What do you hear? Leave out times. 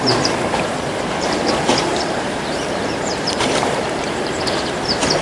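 Harbour ambience: water lapping around small moored boats, with a steady rushing noise, a few short knocks and scattered short high chirps.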